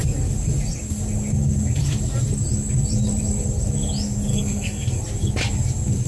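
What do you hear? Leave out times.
Rural outdoor ambience: a steady high insect drone with a few faint bird chirps over a low rumble, and a few soft clicks as hands work the soil.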